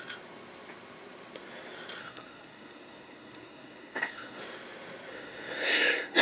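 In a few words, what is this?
breath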